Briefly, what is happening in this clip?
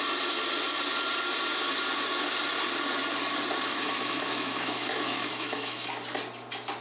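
Rancilio Rocky burr coffee grinder running on white minute rice, its burrs set to just about touching, grinding the rice to flour to scour the burrs: a steady grinding whir over a low motor hum.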